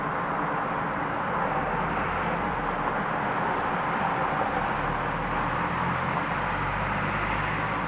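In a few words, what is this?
ambient noise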